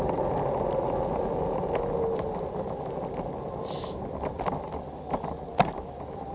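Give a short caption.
Xiaomi M365 electric scooter riding on wet pavement: muffled rolling and wind noise, with a faint motor whine that slides in pitch as the speed changes.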